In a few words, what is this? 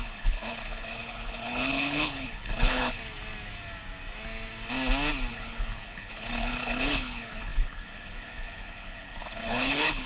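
dirt bike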